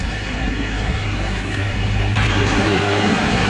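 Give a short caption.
A steady low mechanical hum of a running engine or machine.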